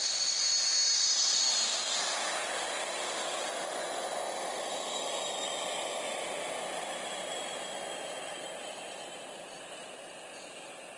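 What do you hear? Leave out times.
Go-kart powered by twin model jet engines (small gas turbines) making a fast pass: a high turbine whine with a rushing noise grows louder as it approaches.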